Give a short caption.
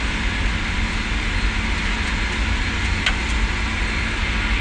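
Steady low rumble of an engine running.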